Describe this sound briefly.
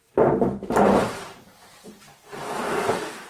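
Woodworking shop sounds.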